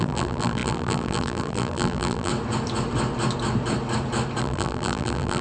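A steady machine hum with an even, rapid pulsing of about five beats a second, like a small motor running.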